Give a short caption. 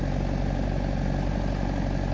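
Diesel engines of a JCB backhoe loader and a Powertrac Euro 439 tractor running steadily at idle while the loader works.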